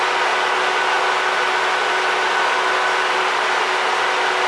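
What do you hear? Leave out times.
Steady hum and hiss of running video projectors' cooling fans, with a few faint steady whining tones and no change throughout.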